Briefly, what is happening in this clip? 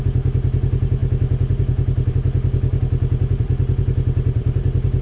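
Polaris RZR side-by-side's twin-cylinder engine idling steadily with an even, rapid pulse.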